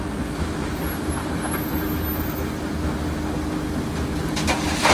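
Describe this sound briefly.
Heavy machinery engines running steadily.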